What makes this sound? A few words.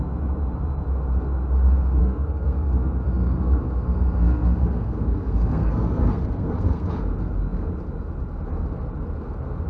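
tram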